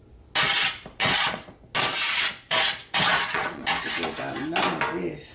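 Metal spatula scraping and clanking against a metal sheet pan: about seven sharp, noisy scrapes in quick succession, each starting hard and trailing off.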